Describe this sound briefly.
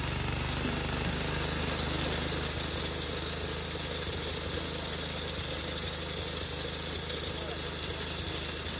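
Small motor-driven chili powder grinder running under load as dried chili is milled to powder, with a steady high-pitched whine.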